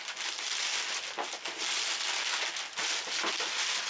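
Black plastic postal mailing bag rustling and crinkling in a run of irregular swishes as it is handled and opened to get the shoebox out.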